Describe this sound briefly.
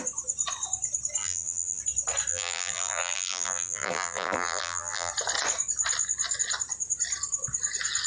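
Scattered sharp clicks and taps of hands working sticker lettering onto a truck body.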